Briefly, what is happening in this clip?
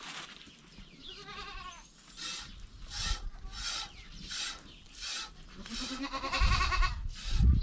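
Sheep bleating, about five wavering calls spread through.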